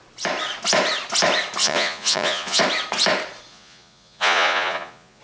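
Hand-operated vacuum fluid-extractor pump being pumped to draw old fork oil out of a motorcycle fork tube: about seven quick strokes of its plunger, roughly two a second, then a hiss of air lasting about a second near the end.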